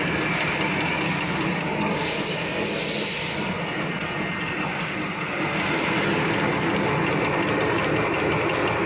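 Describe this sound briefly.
Napkin paper folding machine running steadily.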